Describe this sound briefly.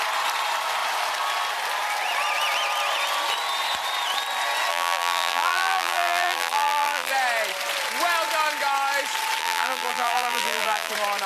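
A studio audience applauding and cheering, with yells and high screams rising above the clapping.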